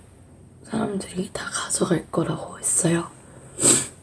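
A girl speaking quietly, close to a whisper: only low speech, no other sound.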